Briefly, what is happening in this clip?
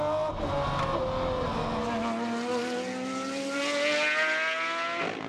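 Maserati MC12 Corsa's V12 engine at racing speed.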